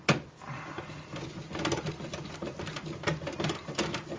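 A hand screwdriver turning a screw into the sheet-metal back panel of a CD player. There is one sharp click about a quarter second in, then a run of fast small ticks and scrapes as the screw is driven in.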